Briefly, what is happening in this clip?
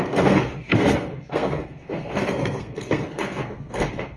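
Irregular rustling, scraping and light knocks of handling close to the microphone, as of fabric rubbing over it and small objects being moved about, coming in uneven bursts with short pauses.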